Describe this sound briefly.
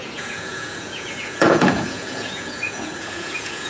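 A frying pan set down on a gas stove's metal grate.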